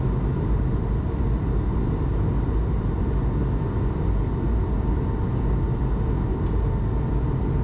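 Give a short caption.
Steady cabin noise of an Airbus A220-300 in flight: a deep rush of air and engine noise with a thin, steady whine from its Pratt & Whitney PW1500G turbofans.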